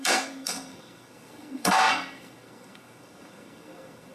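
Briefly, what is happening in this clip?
A few separate sharp clicks and knocks of metal parts.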